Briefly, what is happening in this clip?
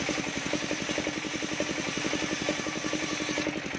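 Table circular saw running steadily while ripping planks of waru wood, the blade's cutting noise over the even, fast beat of the engine that drives it.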